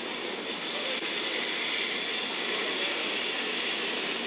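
N700 series Shinkansen train in the station giving off a steady hiss, with a single sharp click about a second in.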